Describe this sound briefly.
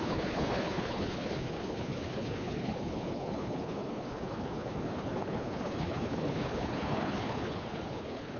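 Ocean surf washing on a shore.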